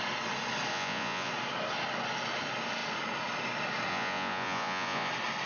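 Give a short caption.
MAPP gas hand torch flame burning, turned down low.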